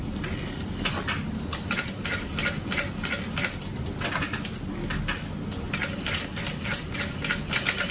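Juki DU-1181N industrial walking-foot sewing machine stitching, each needle stroke a quick tick in a steady run, over a steady low hum.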